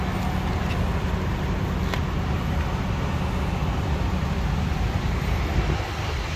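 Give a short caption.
Steady low rumble of a vehicle engine.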